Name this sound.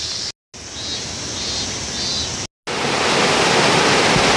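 flowing water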